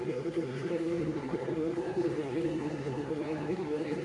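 Cabin noise of a Boeing 787-8 taxiing after landing: a steady hum made of a few held tones over an uneven low rumble.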